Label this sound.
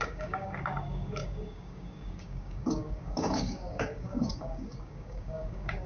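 spoon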